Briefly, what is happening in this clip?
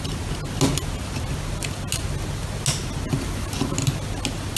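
Small, sharp metal clicks and taps of tweezers working on the parts of a Synchro-Compur leaf shutter as it is taken apart. They come singly at uneven intervals.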